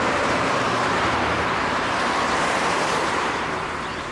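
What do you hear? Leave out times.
Road traffic noise.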